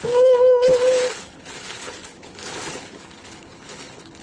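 Hands rummaging through a box of rings, with packaging crinkling and rustling throughout. Near the start there is a short held hummed note lasting about a second.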